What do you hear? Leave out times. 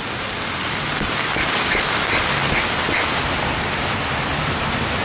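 Rain falling steadily as an even hiss.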